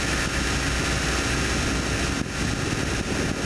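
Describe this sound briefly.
Align T-Rex 600ESP radio-controlled helicopter running, heard from a camera mounted on its nose: a loud, steady whine of the motor and main rotor as it lifts off and climbs. The pitch of the whine shifts a few times, most clearly about a third and half way through.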